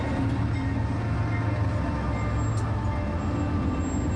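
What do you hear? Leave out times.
BNSF diesel-led freight train passing a grade crossing.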